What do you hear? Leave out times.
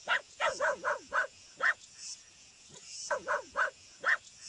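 Small dog barking at a giant anteater.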